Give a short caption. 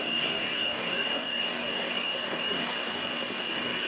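Electric hand mixer running steadily, its twin beaters whisking a runny cake batter in a plastic bowl; a steady motor whine with a high-pitched tone over it.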